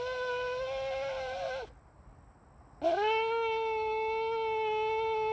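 A ram's-horn shofar blown in two long blasts. The first is already sounding and ends about one and a half seconds in. The second starts about a second later, scooping up into a steady note, and is held until it cuts off near the end.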